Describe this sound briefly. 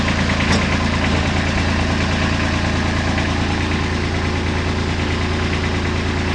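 A motor vehicle's engine running steadily.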